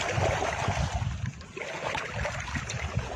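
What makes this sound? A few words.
rushing noise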